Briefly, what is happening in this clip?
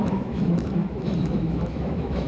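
Berlin U-Bahn F-type train running through a tunnel, heard from inside the carriage: a loud, steady rumble of wheels on rail with scattered light clicks.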